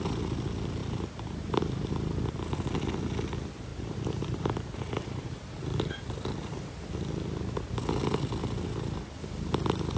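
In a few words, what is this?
cat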